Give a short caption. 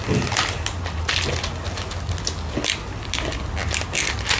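Candy wrapper crinkling and rustling as it is handled, in scattered faint crackles and clicks.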